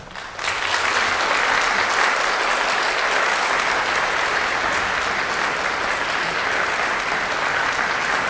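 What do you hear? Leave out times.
Audience applauding.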